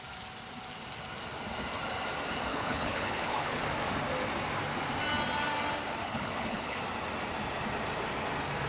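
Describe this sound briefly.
Heavy rain falling steadily, mixed with a KRL commuter electric train running past on the nearby track.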